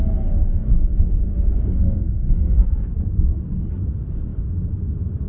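Enoshima Electric Railway train heard from the driver's cab as it slows into a station: a steady low rumble of wheels and running gear, with the electric traction motors' whine falling in pitch and fading out about two and a half seconds in.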